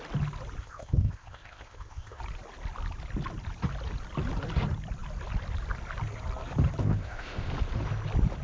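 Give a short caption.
River water rushing and splashing around a kayak.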